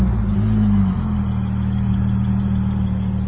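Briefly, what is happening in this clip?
Porsche 718 Cayman GT4's flat-six through a JCR aftermarket exhaust.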